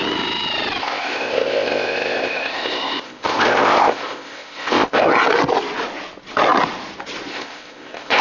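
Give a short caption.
Handheld electric paddle mixer churning lime mortar in a plastic bucket, its motor whining with a wavering pitch as the paddle drags through the thick mix.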